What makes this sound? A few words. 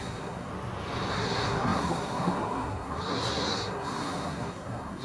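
breathing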